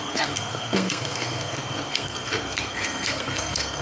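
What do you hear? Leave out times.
Close-up eating of crispy fried chicken: scattered short crunches and wet chewing as the coated chicken is bitten and chewed, over a steady faint hum.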